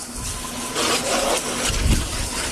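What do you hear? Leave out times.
Coin-operated car wash pressure washer spraying a high-pressure jet of water from its nozzle onto a scooter: a steady hiss and spatter of spray, with a steady low hum beneath.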